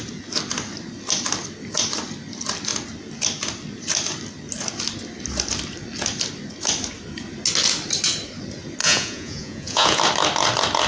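Knife blade clicking against a tile cutting board as roasted green peppers are sliced, a few irregular cuts a second. About nine and a half seconds in, it turns into a quick run of chops, about ten a second, as roasted eggplant is chopped with a larger knife.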